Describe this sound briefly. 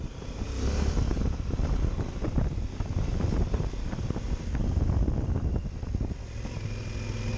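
Yamaha Super Tenere's 1200 cc parallel-twin engine running under way, its note rising and falling several times as the bike accelerates and eases off. Heavy wind and road rumble are on the microphone.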